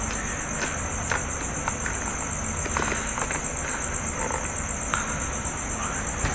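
A cricket chirping in a steady, rapidly pulsing high trill, with a few faint knocks of a plastic device being handled.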